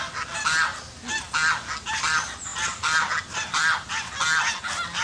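A flock of domestic geese honking over and over, short nasal calls coming two or three a second as they walk toward the camera.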